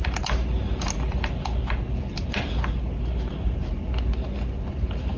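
Scattered light clicks and taps of captured screws being turned in by hand on the Doble TR3190 transducer's metal housing, the sharpest about two seconds in, over a low steady hum.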